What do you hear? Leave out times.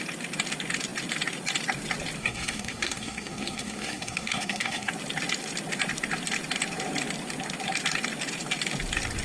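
Underwater crackle of many irregular sharp clicks and snaps, the sound of snapping shrimp on the bottom, heard through the camera's waterproof housing, with a few low rumbles.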